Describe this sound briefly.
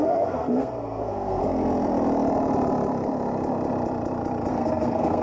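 KTM 300 XC-W two-stroke single-cylinder dirt-bike engine pulling up a steep climb, its revs rising and falling again and again as the throttle is worked.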